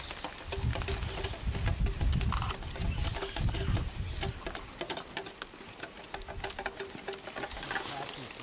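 Machete blade scraping and cutting along a sugar cane stalk, a run of short scrapes and clicks, with a louder scrape near the end. A low rumble runs under the first half.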